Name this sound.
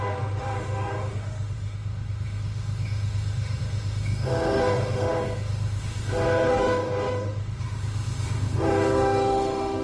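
train horn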